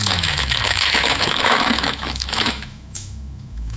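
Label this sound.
booster pack wrapper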